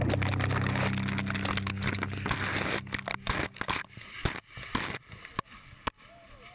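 Ice water in a plunge bath splashing and sloshing as bodies go in, with ice chunks clattering. From about three seconds in come a run of sharp knocks, loud against a camera at water level, before it settles to a quieter slosh.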